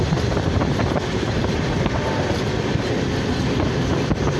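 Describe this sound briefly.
Passenger train running at speed, heard from the coach door: a steady rumble of wheels on the rails with a light clatter.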